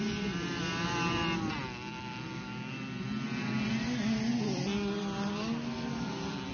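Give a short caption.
Several small 50cc racing motorcycle engines running at once, their pitch rising and falling as the bikes rev and pass by.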